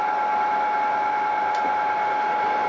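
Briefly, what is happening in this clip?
A few light clicks.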